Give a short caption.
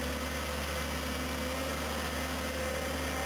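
Fiat Hitachi EX165 tracked excavator's diesel engine running steadily under hydraulic load, its note wavering slightly as the boom and bucket work.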